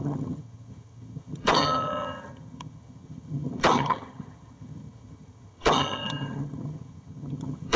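Four handgun shots fired slowly, about two seconds apart. The first and third each set the thin steel plate target ringing with a clang that dies away within about a second. The second and fourth shots bring no ring.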